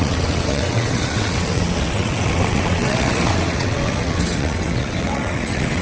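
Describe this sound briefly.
Road traffic on a busy city avenue: cars driving past with a steady rumble of engines and tyres.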